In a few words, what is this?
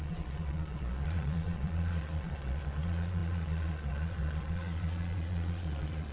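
truck engine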